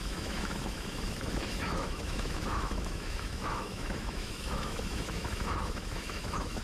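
Commencal Meta HT hardtail mountain bike descending a rough, chunky trail at speed: steady wind rush on the microphone with the tyres rumbling over the ground and the bike clattering.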